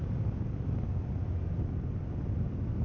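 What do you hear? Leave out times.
Yamaha Ténéré 700's 689 cc parallel-twin engine through an Akrapovič exhaust, running steadily while the bike is ridden, with the engine pitch rising and falling several times through the bends.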